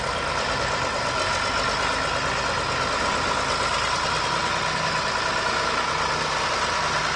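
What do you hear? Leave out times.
John Deere 4240 tractor's six-cylinder diesel engine running steadily at low speed as the tractor drives slowly.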